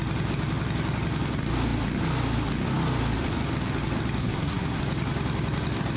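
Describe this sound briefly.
A go-kart's Predator small engine, built by DRE Horsepower, running steadily on the stand.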